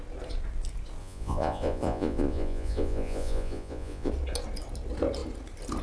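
A metal spoon stirring and scooping a thick, wet chalk paste in a plastic bowl, with wet, squelching mouth sounds of eating it. The sounds come as irregular clicks and short wet squishes.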